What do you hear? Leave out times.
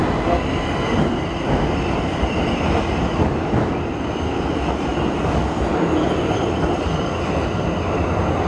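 Tokyo Metro Ginza Line subway trains in an underground station.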